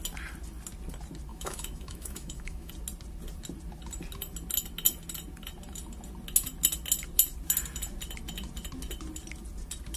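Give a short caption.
Metal parts of a mechanical overspeed trip being worked by hand: scattered clicks and light metallic clinks as the lever, rod and housing are moved and knock together, over a steady low hum.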